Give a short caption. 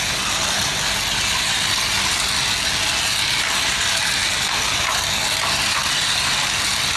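Battery-powered toy steam locomotive running on a plastic track, pulling its wagons: a steady whir of the small motor and plastic gears, with light scattered clicking.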